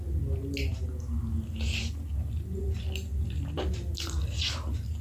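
Close mouth sounds of chewing a momo dumpling: wet smacks and squishes, with sharper ones about two seconds and four seconds in. A steady low hum runs underneath.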